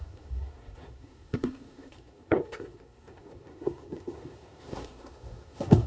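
Handling noises of a large framed canvas picture being lifted and hung on a wall: a few knocks about 1.5 and 2.5 seconds in, with a faint scrape between them. Near the end, one louder thump as a cushion is set down on a wooden corner bench.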